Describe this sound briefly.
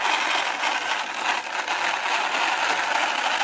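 Small 3D-printed RC car with a brushless motor driving over rough tarmac.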